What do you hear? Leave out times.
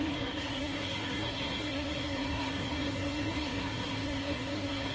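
Steady machine hum with several held tones over a low rumble, unchanging throughout.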